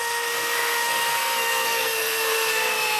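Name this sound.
electric drill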